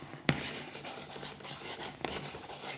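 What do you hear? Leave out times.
Chalk writing on a chalkboard: faint scratching strokes.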